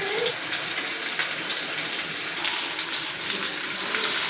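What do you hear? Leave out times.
Steady sizzling hiss of oil frying in a pan.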